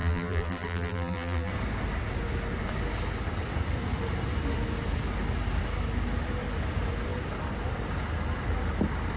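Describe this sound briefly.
Steady city street traffic.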